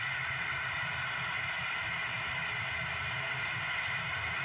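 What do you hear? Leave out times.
The two turboprop engines and propellers of an ATR 72-500 running at taxi power. It is a steady, loud drone with a low hum and a higher, even whine.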